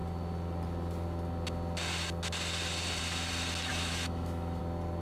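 Cessna 177 Cardinal's piston engine and propeller droning steadily in the cabin during a descent. A burst of hiss rises over the drone from about one and a half seconds in and drops away at about four and a half.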